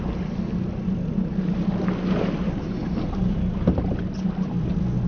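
Boat engine idling with a steady low hum, and a brief knock about four seconds in.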